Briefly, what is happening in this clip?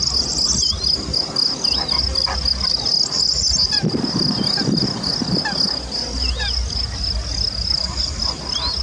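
Insects trilling in a steady, high, fast-pulsing chorus, with scattered faint low sounds underneath.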